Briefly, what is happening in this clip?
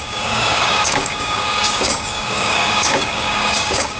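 KFP-2 automatic Nespresso-capsule filling and sealing machine running: its indexing chain conveyor and tooling clack and knock repeatedly, with hisses of pneumatic air between the strokes.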